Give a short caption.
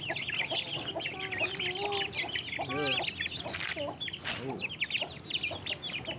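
A cage of young chickens peeping constantly, many short, high, falling cheeps overlapping one another.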